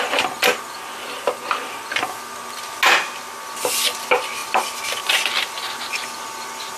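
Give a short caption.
A small hand roller run back and forth over peel-and-stick walnut veneer, pressing it onto the pressure-sensitive adhesive: faint rubbing with scattered light clicks and wooden knocks from the workbench and the panel being handled.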